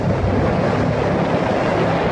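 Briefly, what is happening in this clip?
An 18-foot Ali-Craft jet boat with a Hamilton 212 jet running steadily under way: engine and water noise, with wind buffeting the microphone.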